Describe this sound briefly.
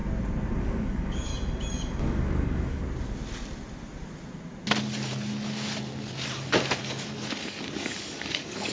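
Nylon tent fabric and camping gear rustling and knocking in irregular bursts as a backpacking tent is pitched and fitted out with a sleeping pad and sleeping bag.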